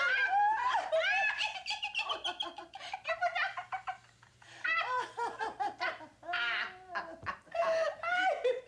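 A woman laughing heartily in repeated bursts, with a short lull about halfway through.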